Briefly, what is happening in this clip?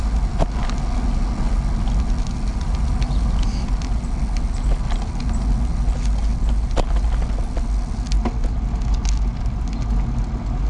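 Steady low rumble of riding a Peugeot UJ-10 ten-speed bicycle on the road: tyre and wind noise.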